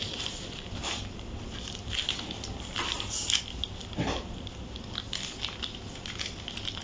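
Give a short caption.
Havanese puppies chewing and tugging at a newspaper: irregular crinkling and rustling of paper with bites and scuffles.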